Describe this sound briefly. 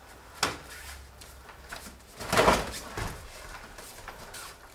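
Karate sparring: a handful of sharp slaps and thuds as gloved punches and kicks land and feet stamp on foam mats, scattered irregularly.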